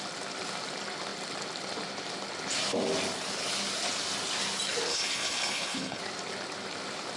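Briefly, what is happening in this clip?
Catfish curry simmering and sizzling in a metal wok, with a slotted metal spatula scraping and knocking against the pan a few times.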